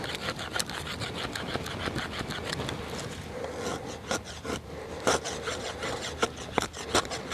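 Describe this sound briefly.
A stick of wood being drawn again and again across a fixed knife blade, shaving feather-stick curls, heard as a long run of short, rasping scrapes. Few curls are coming off and the work is slow.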